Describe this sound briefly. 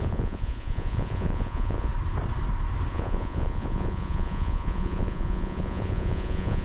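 Lotus sports car's engine and a heavy road and wind rumble heard from inside the cabin at about 80 mph, the engine note climbing slowly as the car accelerates.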